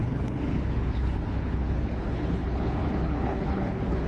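Steady low rumble of motor traffic and engine hum, unchanging throughout.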